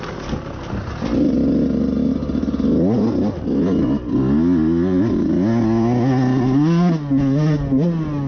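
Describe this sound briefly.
Dirt bike engine revving hard on a hill climb.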